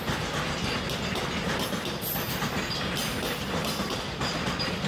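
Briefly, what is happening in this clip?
Container flat wagons of a freight train rolling past, their wheels clicking steadily over the rail joints in a rapid, continuous clickety-clack.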